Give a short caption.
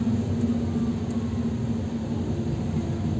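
Cabin sound of a NEFAZ 5299 city bus with a Cummins ISBe 270B diesel engine, heard from inside: the engine runs with a steady low drone over road rumble.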